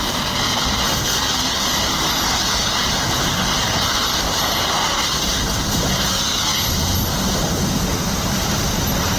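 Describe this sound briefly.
Loud, steady roar of a burning propane tank's fire mixed with the rushing of a fire hose stream played onto it.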